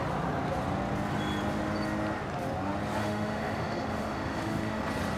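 Busy road traffic, with motor vehicle engines running close by and their pitch shifting a couple of times.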